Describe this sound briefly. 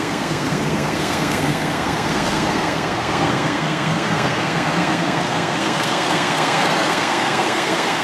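Long electric-hauled container freight train running past on a steel girder bridge.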